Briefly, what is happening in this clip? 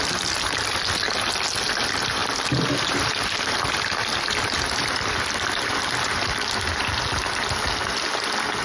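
Skin-on hand-cut potato chips deep-frying in hot oil in a pan.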